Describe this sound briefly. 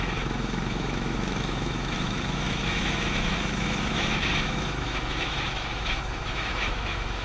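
Motorcycle running along a road at speed.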